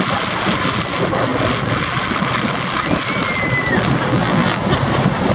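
Steady rush of water and wind noise from a pontoon boat under way on choppy lake water. A brief high tone comes and goes about three seconds in.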